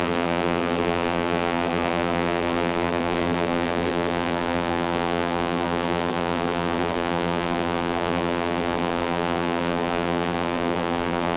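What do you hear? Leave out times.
Whitewater rapids rushing over boulders: a steady, unbroken rush of churning water.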